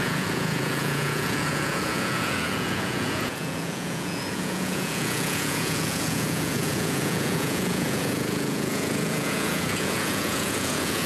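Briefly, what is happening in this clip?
Steady road traffic noise, a continuous dense rush of passing vehicles.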